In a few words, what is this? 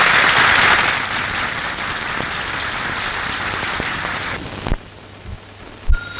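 applause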